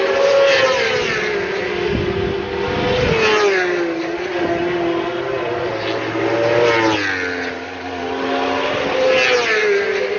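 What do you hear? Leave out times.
Racing superbike engines at full throttle.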